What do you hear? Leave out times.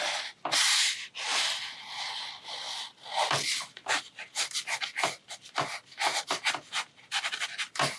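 Sakura Micron fine-liner pen scratching across watercolour sketchbook paper in many quick, short strokes as ink lines are drawn.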